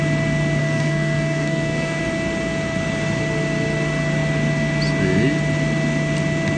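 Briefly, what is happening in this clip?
Hydraulic system of a Cincinnati 175-ton CB II CNC press brake running during a ram cycle, a steady hum with a few constant tones.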